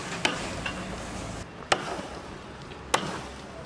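A machete chopping into a tree branch: three sharp strikes, roughly a second and a half apart, over steady background noise.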